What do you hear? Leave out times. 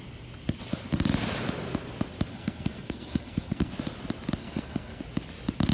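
Fireworks launched from the ground and bursting.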